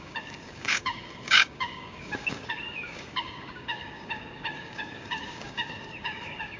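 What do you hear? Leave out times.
Small birds calling in a reedbed.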